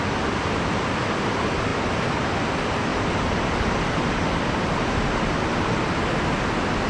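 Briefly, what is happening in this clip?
Steady rush of river water flowing, an even, unchanging noise.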